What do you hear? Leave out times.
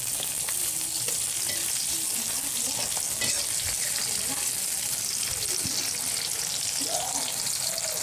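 Chopped chillies, shallots and garlic sizzling steadily in hot oil in an aluminium wok.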